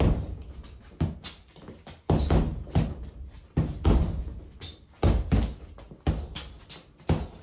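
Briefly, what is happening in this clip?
Boxing gloves striking a hanging Everlast heavy bag in quick combinations.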